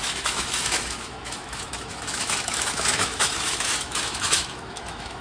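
Aluminum foil crinkling and crackling as it is peeled back off a foil baking pan, a dense run of crackles that dies down near the end.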